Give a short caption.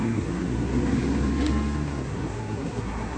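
Busy street traffic: cars and double-decker buses running past in a steady low rumble.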